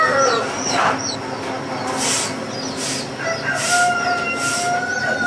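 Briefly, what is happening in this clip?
Roosters crowing over and over, about seven long crows spread through the half-minute, some overlapping, with short clucks from hens between them.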